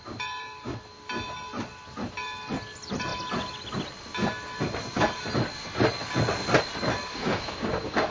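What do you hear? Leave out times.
A railroad train running.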